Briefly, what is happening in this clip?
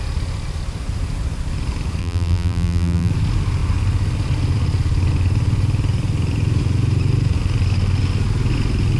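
Bajaj Rouser 180 motorcycle's single-cylinder engine running steadily under way.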